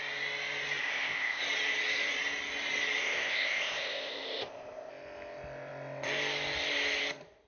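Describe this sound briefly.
Starq AWP 2.8 pressure washer with a foam cannon spraying car-wash foam: a loud hiss of spray over a steady motor hum.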